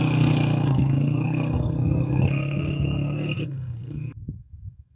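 Small motorcycle engine running steadily as the bike pulls away with two riders, slowly growing fainter, then cutting off abruptly about four seconds in, leaving only faint scattered ticks.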